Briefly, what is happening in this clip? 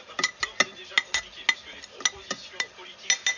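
Metal spoon striking and scraping against the inner pot of a Midea rice cooker.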